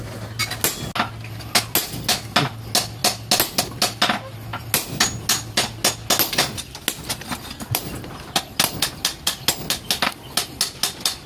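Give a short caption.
Hammer blows on a hot-cut chisel held in tongs against glowing steel on a steel post anvil, cutting a piece off the hot workpiece.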